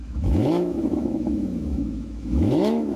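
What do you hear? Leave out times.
Porsche 981 Boxster's flat-six revved while stationary through EVOX ValveTronic aftermarket mufflers with the valves open. There are about eight quick throttle blips, each rising and falling back to idle.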